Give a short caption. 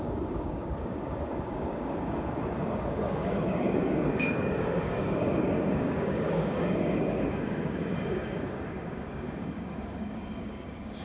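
Alstom Citadis 305 tram passing on the track.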